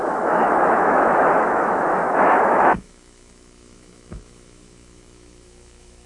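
Football stadium crowd roaring, swelling for about three seconds and then cut off abruptly. After it only a low steady hum remains, with a single click a little later.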